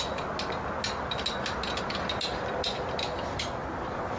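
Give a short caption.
Scattered light metallic clicks and clinks from a coil-over shock and its fittings being turned and handled by hand, over a steady background hiss.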